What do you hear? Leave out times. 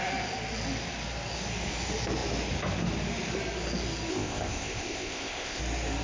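Electric sheep-shearing handpiece running as a sheep is clipped.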